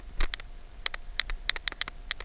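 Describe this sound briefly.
Sponge scrubbing a soapy steel wheel rim: a fast, irregular run of short wet rubbing strokes.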